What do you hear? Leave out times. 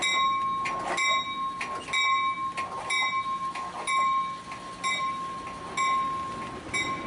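Amtrak passenger train departing, led by a cab-control car. A loud hiss of air comes first.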